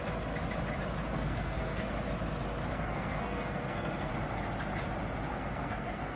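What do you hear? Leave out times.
Mahindra combine harvester running under load while cutting standing rice.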